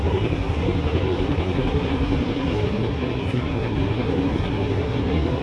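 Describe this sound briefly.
An engine idling steadily with a fast, even throb and a constant hum.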